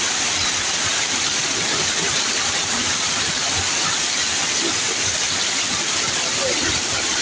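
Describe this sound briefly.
Heavy downpour: rainwater pouring off the edge of a corrugated roof in a continuous sheet and splashing onto the ground, a steady, even rush.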